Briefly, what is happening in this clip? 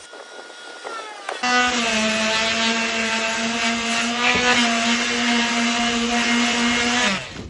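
A steel blade is ground on a bench grinder: a rough, uneven scraping over a thin steady whine.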